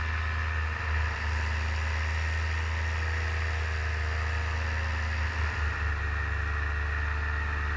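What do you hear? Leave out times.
Paramotor engine and propeller running steadily in flight, a constant low drone with a steady high whine over it.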